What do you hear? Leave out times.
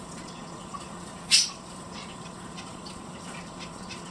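Zebra finches moving about a wire cage: scattered faint ticks and taps.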